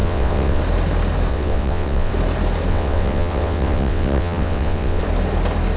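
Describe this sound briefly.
Britten-Norman Islander's twin engines and propellers running, heard from inside the cockpit as a steady, low drone.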